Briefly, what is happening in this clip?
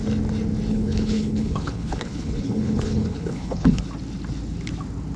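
Electric trolling motor on a bass boat humming in short spurts, switched on and off to hold position.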